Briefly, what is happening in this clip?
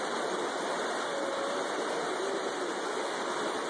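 A creek swollen by heavy rains, running high and fast: steady rushing of floodwater.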